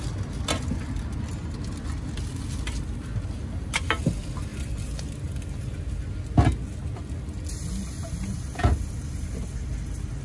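Egg and a burger patty frying on a flat-top steel griddle, sizzling steadily, with a few sharp knocks; the loudest two come about six and a half and eight and a half seconds in.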